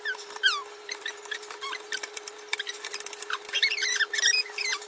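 African grey parrot giving soft, squeaky chirps and whistles, some falling in pitch, while it works plastic keycaps loose from a computer keyboard with its beak, with many light plastic clicks.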